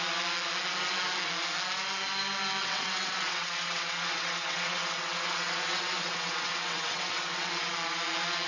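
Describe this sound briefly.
AirSight 8 multirotor drone's electric motors and propellers humming in flight, a steady buzz whose pitch keeps wavering up and down as the motor speeds change.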